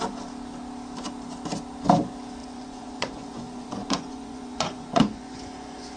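Small egg incubator humming steadily while it runs, with a series of irregular light knocks and clicks as hands work inside its tray and lift out a plastic water dish.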